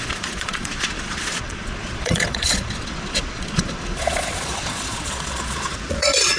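Hot water poured from a camp kettle into a mug, with small metal clicks from the tea-infuser ball before it. A brief, loud clatter with a short ring comes near the end.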